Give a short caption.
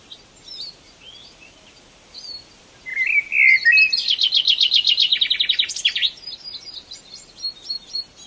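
A songbird singing in four loud phrases of quick, varied whistled notes, some running into a fast trill of rapidly repeated notes, with softer chirps between the phrases.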